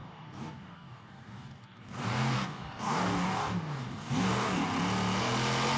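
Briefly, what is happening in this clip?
Equalizer monster truck's engine revving hard in repeated surges, rising and falling in pitch.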